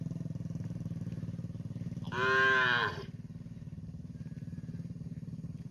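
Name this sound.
calf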